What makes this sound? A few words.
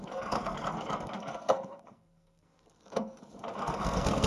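snow scooter engine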